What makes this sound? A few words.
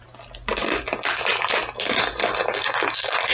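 plastic bag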